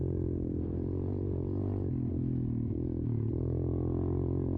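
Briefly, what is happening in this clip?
YCF 125 pit bike's single-cylinder four-stroke engine running under way, its pitch rising and falling over and over as the throttle is opened and closed.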